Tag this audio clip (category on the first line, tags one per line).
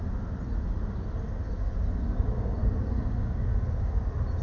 Soundscapes > Nature
alice-holt-forest
field-recording
meadow
natural-soundscape
nature
phenological-recording
raspberry-pi
soundscape